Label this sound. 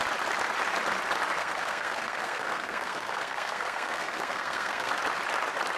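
applause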